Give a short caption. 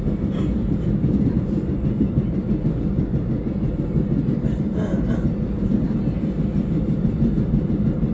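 Seoul Subway Line 1 train running at speed, heard from inside the car: a steady, even low rumble of the train in motion.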